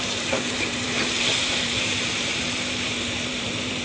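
Chopped onion, tomato, ginger and garlic masala sizzling steadily in groundnut oil in an aluminium kadai, with a few light scrapes of a wooden spatula as turmeric is stirred in.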